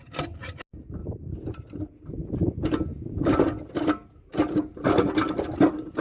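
Metal parts of a stripped ZF truck gearbox clicking, clanking and rattling as they are handled: a quick, uneven run of sharp knocks.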